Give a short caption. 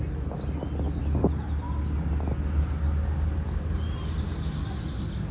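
Outdoor evening ambience.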